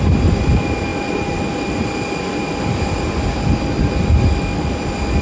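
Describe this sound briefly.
Distant twin-engine jet airliner taxiing after landing, its engines giving a steady whine with several fixed pitches. Uneven low rumble of wind gusting on the microphone underneath.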